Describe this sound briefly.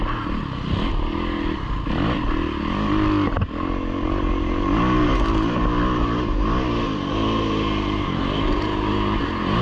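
Yamaha dirt bike engine running hard under load, its pitch rising and falling with the throttle.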